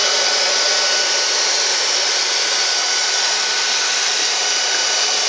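Dyson DC44 Animal cordless stick vacuum running steadily: a constant rush of air with a thin high whine held on top.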